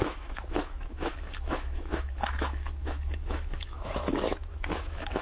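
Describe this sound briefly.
Close-miked eating of small round biscuits soaked in milk: continuous crisp crunching and chewing.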